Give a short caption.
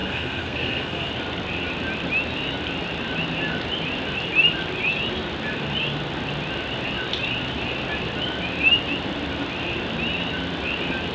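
Puerto Rican coquí frogs calling in a dense chorus of overlapping two-note "co-qui" calls, each ending in a short rising whistle.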